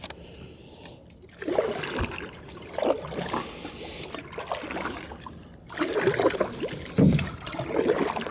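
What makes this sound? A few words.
rowboat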